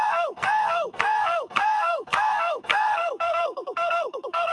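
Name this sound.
honk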